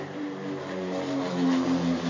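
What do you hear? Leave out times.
Piper Seneca twin, with two turbocharged Continental TSIO-360 piston engines, flying low overhead with its propellers droning.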